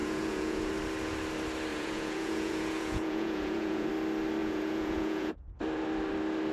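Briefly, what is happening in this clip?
Karcher K2 electric pressure washer running steadily: a constant motor-and-pump hum under the hiss of the water jet spraying onto concrete.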